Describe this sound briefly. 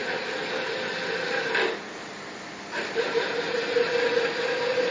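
Axis drive motors and Trespa transmission gears of a five-axis positioning machine running in short moves.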